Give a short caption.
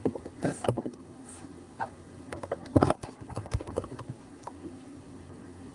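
Computer keyboard being typed on in irregular bursts of key clicks, over a steady low hum.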